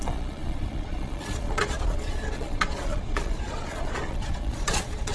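Spatula stirring thin gravy in a metal cooking pot, giving a few short clicks and scrapes against the pot, over a low steady hum.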